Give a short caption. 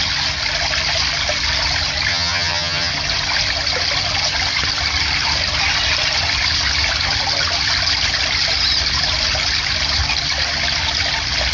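Water trickling steadily down a stacked-stone garden waterfall into a pond.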